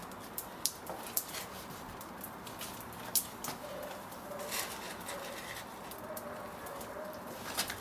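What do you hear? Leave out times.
Outdoor ambience with birds calling now and then, among many short sharp taps and clicks.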